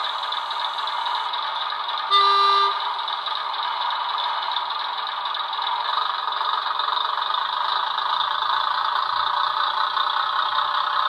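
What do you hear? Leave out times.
Model railway sound decoder playing a Legomanbiffo diesel engine sound through the model's small speaker, running steadily as a diesel multiple unit model moves along the track.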